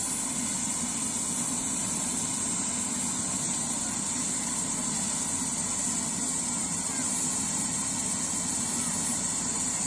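Helicopter on the ground with its turbine engine running steadily at idle: a constant high whine over a steady low rumble.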